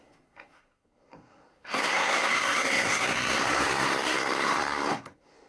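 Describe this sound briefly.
DeWalt DCF840 20V brushless impact driver driving a long screw into a stacked wood beam.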